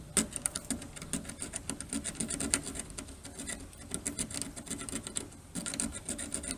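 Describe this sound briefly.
Cutter blade scraping the paint coating off the data traces along an LCD panel's source circuit board to bare the copper.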